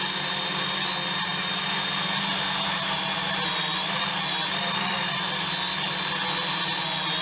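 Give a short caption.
Hexacopter's six electric motors and propellers running in flight, heard up close from a camera on its frame: a loud, steady whine whose high tone wavers slightly in pitch now and then.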